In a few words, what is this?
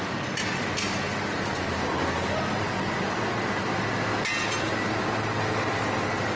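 hammer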